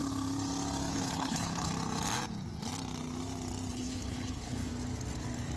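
Monster truck engines running loud at a steady, high engine speed, with a brief break in the sound about two seconds in.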